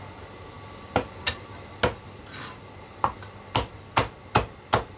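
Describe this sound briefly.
Chinese cleaver chopping a cooked chicken on a round wooden chopping block.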